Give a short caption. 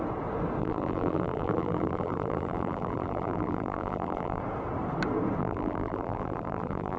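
Steady low rumble of a twin-engine narrow-body jet airliner climbing out overhead after takeoff, its turbofan engines heard from the ground.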